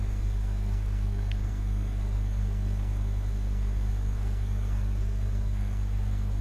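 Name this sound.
hum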